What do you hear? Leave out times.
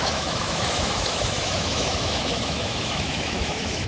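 Floodwater on a street sloshing and trickling.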